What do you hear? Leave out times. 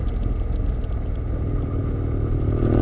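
Husqvarna Nuda 900R's parallel-twin engine, heard from on board, running at low road speed and rising in pitch as the bike accelerates.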